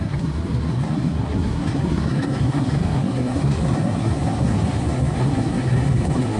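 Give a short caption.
Maxxi Bimo 102L rice combine harvester running steadily as it cuts rice, its engine and harvesting machinery making a constant drone.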